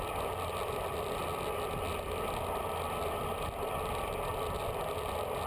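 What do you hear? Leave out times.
Steady rush of wind and road noise from a road bike riding at speed, picked up by a handlebar-mounted GoPro inside its housing, which muffles it into a dull, even roar.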